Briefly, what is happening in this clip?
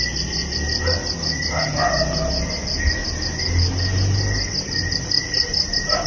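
Crickets chirping in a steady, fast pulsing trill, with a few faint short calls at a lower pitch now and then.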